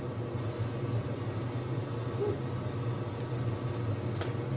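Steady low hum with an even hiss from a running kitchen appliance, with two light clicks a second apart near the end.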